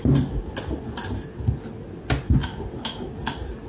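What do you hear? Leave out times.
Wooden rolling pin working dough on a round wooden rolling board.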